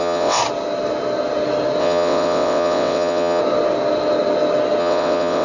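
Two keyboard key clicks, the second about half a second after the first, as the login is entered. After them the Amstrad PC2086 runs on with a steady whir from its cooling fan and spinning hard disk.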